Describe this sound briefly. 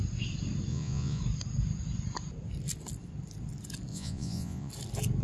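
Low rumble of wind on the microphone.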